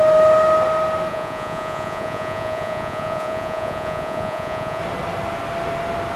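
Electric train's traction motors whining, heard from the driving cab of an Enshu Railway 2000-series car: a steady high tone with overtones that rises slowly in pitch as the train gathers speed, over the running noise of the wheels on the track. The whine is loudest in the first second and a half, then settles.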